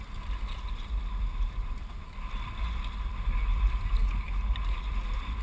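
A kayak being paddled on calm water, the paddle and hull moving through the water, over a steady low rumble of wind on the microphone.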